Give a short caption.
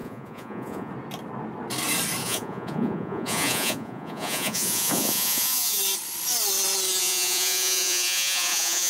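Angle grinder with a thin cut-off disc cutting through sheet steel. It is a loud, steady motor whine over a hiss of grinding.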